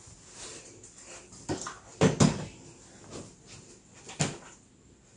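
A few short knocks and bumps, loudest about two seconds in, with another near the middle, and quiet between.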